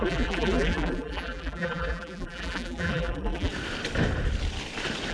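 Propain Rage 3 CF downhill mountain bike descending a rough dirt track: continuous wind rush and rumble on the camera microphone, with tyres and frame rattling and several knocks over bumps.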